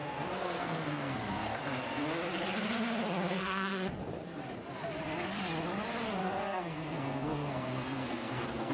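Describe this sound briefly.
World Rally Car engines, 1.6-litre turbocharged four-cylinders, revving hard with the pitch climbing and dropping through gear changes as the cars drive through a watersplash, over a hiss of spray. Several cars are heard in turn.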